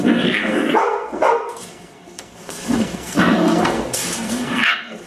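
Several eight-week-old Rottweiler puppies barking and yipping at play, in bouts with a brief lull about one and a half seconds in.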